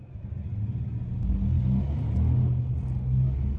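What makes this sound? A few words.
rumble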